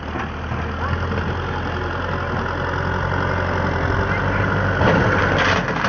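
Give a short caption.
Kubota M6040 SU tractor's diesel engine running under load as its front blade pushes a heap of soil, growing steadily louder.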